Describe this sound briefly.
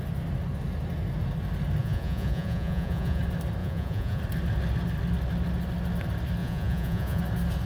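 Two EMD SW1200 switcher locomotives' 12-cylinder 567 two-stroke diesels running steadily while pulling a long cut of freight cars, growing louder as the units pass close by, with the engine note shifting a few times.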